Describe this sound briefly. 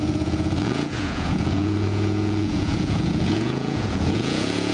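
Lifted Chevy mud truck's engine revving up and dropping back over and over while it pushes through deep mud on 44-inch Boggers tires.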